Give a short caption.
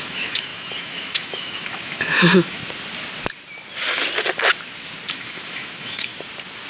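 Close-up mouth sounds of someone eating a passion fruit from its rind: irregular wet clicks and smacks as the seedy pulp is sucked and chewed.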